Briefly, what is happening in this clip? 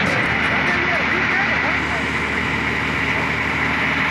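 Diesel engine of a heavy-haul tractor unit running steadily under load as it slowly pulls an oversized cargo on a multi-axle trailer, with a continuous road and traffic hum.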